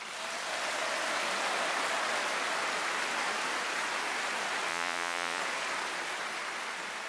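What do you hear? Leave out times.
Large audience applauding.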